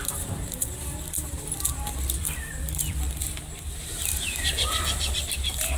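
Dried maize kernels being rubbed off the cob by hand, a faint, irregular scatter of small clicks as kernels break loose and drop onto the pile. A short animal call sounds right at the start and again about four seconds in.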